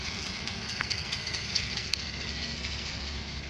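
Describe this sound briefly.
Steady low rumble of a train at the station, with no rise or fall, and a few light clicks along the way.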